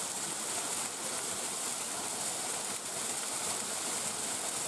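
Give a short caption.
Stream water cascading and splashing over rocks: a steady rushing sound with no break.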